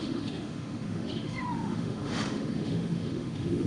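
A newborn kitten mewing faintly: a few short, thin mews, one rising near the start and one falling about one and a half seconds in, over a steady low background noise.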